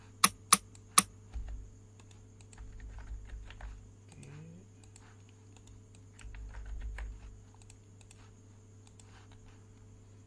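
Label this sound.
computer keyboard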